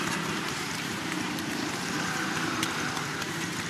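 Steady traffic noise on a rain-wet street, with a low rumble and a few light ticks.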